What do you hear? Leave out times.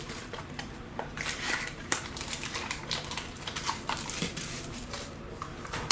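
Sealed trading-card boxes being handled on a table.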